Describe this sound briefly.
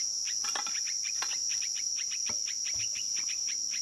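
Forest insects droning steadily on a high, even note.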